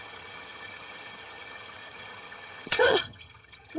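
Steady rain falling, then a sudden, loud, short cry about three seconds in that cuts the rain off, and a shorter, quieter cry near the end.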